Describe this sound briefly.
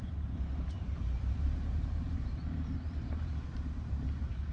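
A large engine running steadily close by: a continuous low rumble with a faint hum above it.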